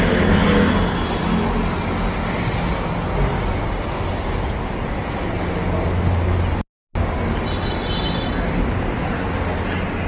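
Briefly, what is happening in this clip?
Steady city traffic noise with a low engine rumble from vehicles on the road below.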